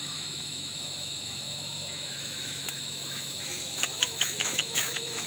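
Crickets trilling steadily at a high pitch in the night. About four seconds in, a quick run of sharp ticks, roughly five a second, starts over the trilling.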